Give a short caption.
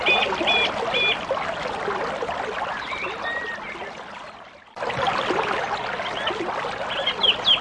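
Steadily flowing river water with birds chirping over it in short, high notes.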